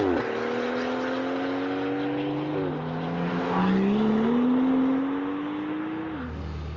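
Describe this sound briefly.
Several modified BMW cars accelerating hard one after another, each engine note climbing in pitch and dropping back at the gear changes.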